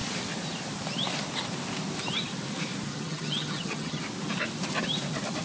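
A puppy's faint, high whimpering squeaks: short rising cries repeating about once a second, with a couple of soft clicks late on.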